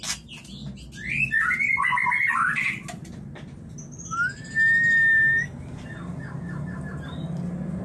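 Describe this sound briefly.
White-rumped shama singing in breeding condition (murai kawin): short bursts of varied chattering and whistled phrases with pauses between them.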